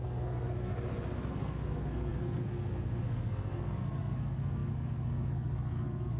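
Commuter train of bilevel coaches passing close by with a steady rumble of wheels on rail, over the constant low drone of its diesel locomotive's engine.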